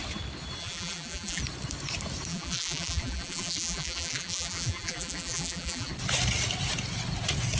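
Small scattered clicks and taps as chunks of raw beef, onion and tomato are pushed onto green skewers, the sharpest about two and a half and three and a half seconds in, over a steady high-pitched drone in the background.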